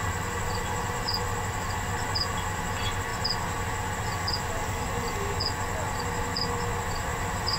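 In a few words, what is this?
cricket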